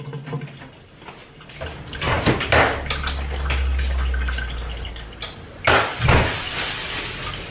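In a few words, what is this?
kitchen faucet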